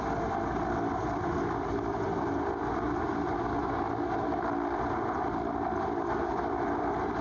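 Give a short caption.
Mi-8-family twin-turbine military transport helicopter hovering low and settling toward the ground. Its rotor and turbine noise holds at a steady, loud level, with a thin steady whine above it.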